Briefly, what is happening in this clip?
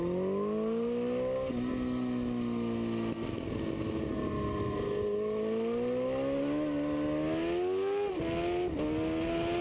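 Suzuki GSX-R1000's inline-four engine at racing speed, heard from a camera on the bike over wind rush.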